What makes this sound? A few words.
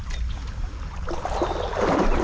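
water splashing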